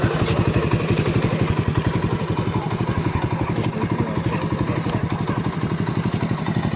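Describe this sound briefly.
Honda CD 70's small single-cylinder four-stroke engine idling steadily.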